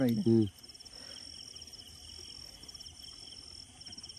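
Insects chirping in a steady high-pitched trill, with a man's short spoken call in the first second.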